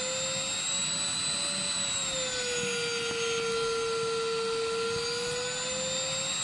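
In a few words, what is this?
vacuum cleaner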